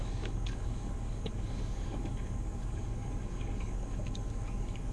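Steady low hum of a car idling, heard inside the cabin, with a few faint clicks of chewing a mouthful of chicken wing.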